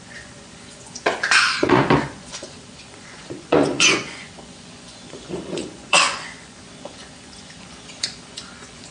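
A few short clunks and clatters of plastic sippy cups and food being set down on a table, in three brief clusters, loudest about one and a half seconds in.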